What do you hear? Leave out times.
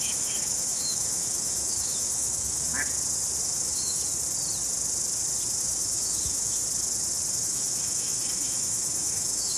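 Steady high-pitched chorus of insects, with small short chirps scattered through it and a couple of brief quick trills.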